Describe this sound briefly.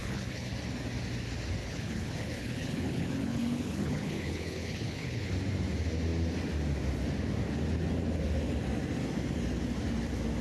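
Traffic on wet city streets: a steady hiss of tyres on wet road with car engines passing, their rumble swelling a few times.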